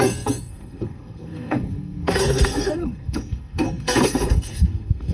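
Steel rebar being handled on timber beam formwork: a run of sharp metallic clinks and knocks, about seven, the loudest near the start.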